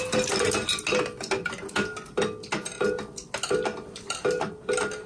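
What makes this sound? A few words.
wind-up toy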